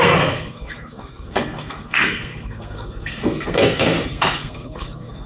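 Pool shot: a sharp click of the cue tip striking the cue ball, the loudest sound, followed over the next few seconds by several more clicks and knocks of balls colliding and rebounding off the cushions, as an object ball is sunk.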